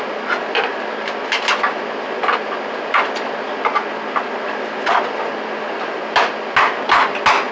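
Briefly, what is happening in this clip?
Hammer blows on a wooden bed frame, knocking its joints apart.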